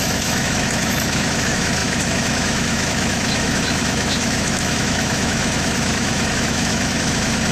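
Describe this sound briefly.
Small farm tractor engine idling steadily, with an even low pulsing and no change in speed.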